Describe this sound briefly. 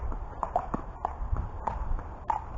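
Horse's hooves clip-clopping on wet concrete at a walk: crisp, evenly paced hoof strikes, some landing in quick pairs.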